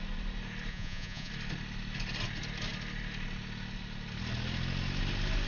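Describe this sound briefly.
Small tractor's engine running steadily as it drives.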